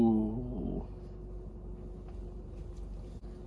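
A person's voice: one drawn-out vocal sound about a second long, falling in pitch, followed by a faint steady hum.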